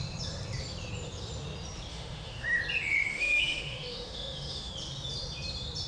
Mont-Saint-Guibert, Belgique - A quiet sunday morning on the pond
Morning recording of a pond without name near the Beclines street. It's a peaceful place, because it's almost abandoned. Some years ago, a Corbais real estate developer had the idea to build a lake city. It was rejected and since, it's an abandoned place. It's quite wild, there's trees fallen in the pond. Listen to all the friends the birds, I listed (at least), with french name and english name :
Rouge-gorge - Common robin
Merle noir - Common blackbird
Poule d'eau - Common moorhen
Pouillot véloce - Common chiffchaff
Tourterelle turque - Eurasian Collared Dove
Pigeon ramier - Common Wood Pigeon
Choucas des tours - Western Jackdaw
Troglodyte mignon - Eurasian Wren
Mésange bleue - Eurasian Blue Tit
Mésange charbonnière - Great Tit
Corneille noire - Carrion Crow
Pie bavarde - Eurasian Magpie
(shortly 45:23) Canard colvert - Mallard
Très loin - vache, coq. Plus près : chien, homo sapiens, trains, avions pénibles.
Far - cow, rooster. Closer : dog, homo sapiens, trains, painful planes.